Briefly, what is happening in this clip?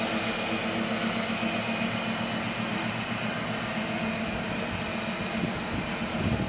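Ford Mustang GT's 5.0-litre (302 ci) V8 idling steadily.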